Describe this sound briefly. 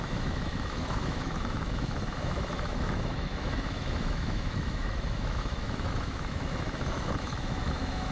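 Dual-sport adventure motorcycle riding along at a steady pace: the engine runs with a dense rush of noise that stays even throughout, with no change in revs.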